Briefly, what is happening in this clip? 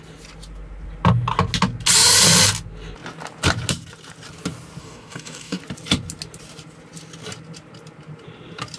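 Cordless drill-driver backing out the screws of a cassette boombox's plastic back case.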